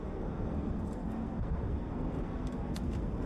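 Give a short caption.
Steady low outdoor rumble, with a few faint short clicks as pliers work treble hooks out of a hooked fish's mouth.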